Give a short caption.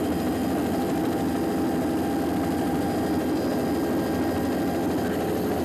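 Steady engine drone of the aircraft carrying the camera, heard from on board.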